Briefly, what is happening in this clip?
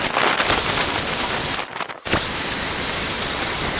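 Corded electric drill running a long bit deep into a block of laminated pallet wood, a steady motor whine over the hiss of the bit cutting.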